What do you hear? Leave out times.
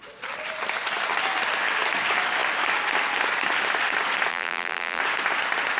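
Audience applauding.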